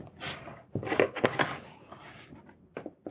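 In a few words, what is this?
handling noise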